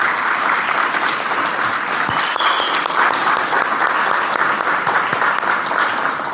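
Audience applauding, with a few louder individual claps standing out; the applause dies away near the end.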